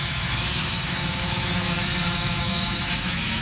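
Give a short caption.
A small quadcopter's electric motors and propellers hum steadily while it hovers in position and altitude hold.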